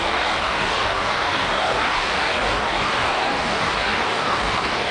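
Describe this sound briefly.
Freefall wind rushing over the camera microphone, a steady loud roar with two brief dips.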